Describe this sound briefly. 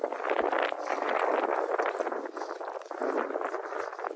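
A horse walking through snow, its hooves crunching unevenly, mixed with footsteps crunching in the snow close by.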